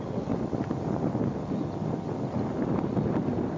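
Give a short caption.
Radio-controlled scale model of a Ki-84 Hayate fighter in flight, its engine droning steadily with the pitch wavering up and down as the plane turns and passes.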